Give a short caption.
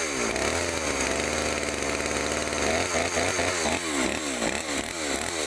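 Baumr-Ag SX72 72cc two-stroke chainsaw being pull-started.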